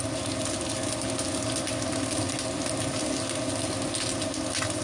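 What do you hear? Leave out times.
Chicken wings sizzling in hot oil in a nonstick wok, with a steady low hum underneath.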